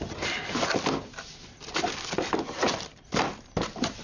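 Cardboard box flaps being lifted, bent back and handled: irregular scraping and rustling with a few sharp knocks.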